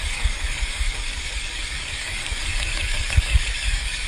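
Wind buffeting the microphone in irregular low thumps over the steady rush of a 57-foot Bertram sportfishing boat's wake and engines while it runs at speed.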